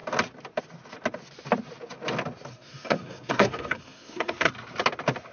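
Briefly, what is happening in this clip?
Plastic clips of a car's centre dashboard air-vent panel clicking and creaking as a pry tool works the panel loose, an irregular run of sharp clicks and snaps.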